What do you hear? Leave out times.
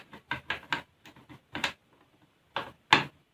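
A screwdriver turning a small screw into a laptop motherboard: about ten light, irregular clicks and ticks of the tip and screw.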